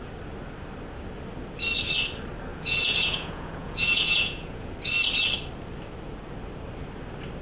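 A cat toy jingling in four short, bright bursts about a second apart as a currawong plays with it.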